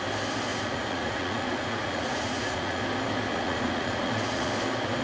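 Steady hum of a running machine motor, with a low buzz underneath and a faint hiss that swells slightly about every two seconds.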